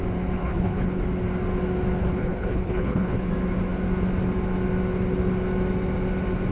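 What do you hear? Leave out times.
Tobu 10030 series electric commuter train running, heard inside the car.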